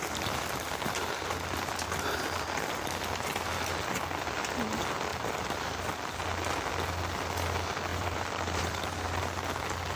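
Steady heavy rain, with scattered sharp drop hits on an umbrella held close overhead, over a low steady rumble.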